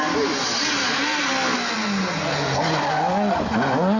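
Rally car engine at high revs passing close by. The revs fall about halfway through, then rise and fall several times near the end as the throttle is worked through the corner, with the tyres skidding on the loose, dusty road surface.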